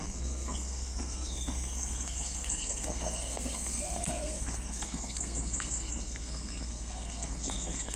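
Outdoor rural ambience: a steady high-pitched hiss and low hum with faint scattered clicks, a short thump at the very start and a brief call about four seconds in.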